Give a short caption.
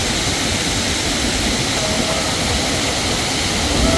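Muddy floodwater rushing and churning as it pours over a low spillway, a steady wash of water noise.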